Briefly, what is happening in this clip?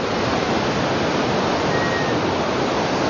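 Ocean surf washing on a beach, a steady rush that swells and eases.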